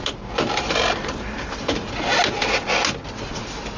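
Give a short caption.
An aftermarket Sony single-DIN car stereo being worked loose by hand and pulled out of its dash opening. Plastic and metal scrape and rattle.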